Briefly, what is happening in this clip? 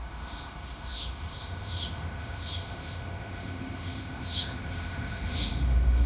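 A baking pan going into a countertop electric oven.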